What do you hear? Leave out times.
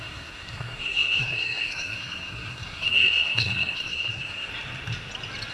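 Indoor volleyball play.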